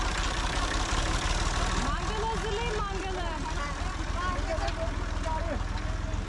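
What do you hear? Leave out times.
A red Uzel farm tractor's diesel engine idling steadily, with a low, even rumble.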